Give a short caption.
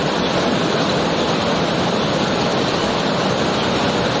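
Waterfall: water cascading over rock and splashing below, a steady rush with no break.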